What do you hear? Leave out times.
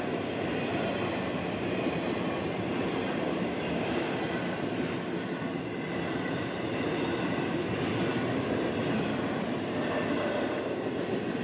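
Freight train rolling steadily past at close range: a continuous rumble of steel wheels on rail, with wheel clatter and a little wheel squeal.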